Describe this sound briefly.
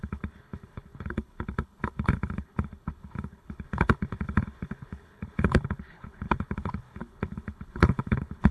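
Raleigh Mustang Elite bicycle rattling and knocking over a rough road surface, picked up by a camera mounted on the bike.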